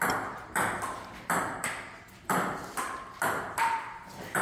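A plastic table tennis ball being hit back and forth in a rally: sharp clicks off the bats alternate with pinging bounces on the table, about two a second.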